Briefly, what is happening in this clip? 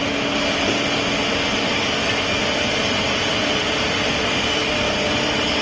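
Menzi Muck 535X walking excavator running steadily: an even mechanical drone with a constant hum. There are a few faint clicks.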